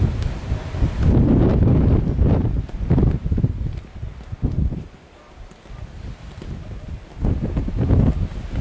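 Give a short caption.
Wind buffeting the microphone.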